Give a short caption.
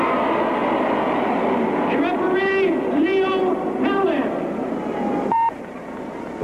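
Arena crowd cheering and applauding.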